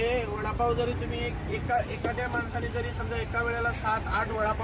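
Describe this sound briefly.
People talking over a low, steady rumble of street traffic.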